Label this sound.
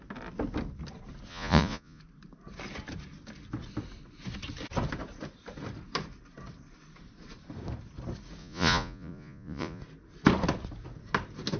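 bumper cover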